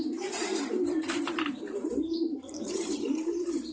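Many domestic pigeons cooing together, a low wavering coo that never stops, with a short stretch of hissy noise in the first couple of seconds.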